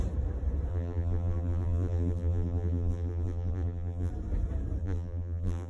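Tatra T6B5SU tram running, heard from inside the passenger saloon: a steady low rumble of the car on the rails, with a couple of short knocks about five seconds in.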